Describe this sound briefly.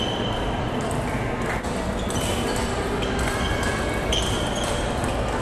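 Table tennis rally.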